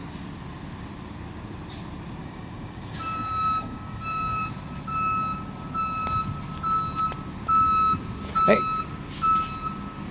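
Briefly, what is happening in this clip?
A truck's reversing alarm beeping steadily over its running engine, in two runs of evenly spaced beeps.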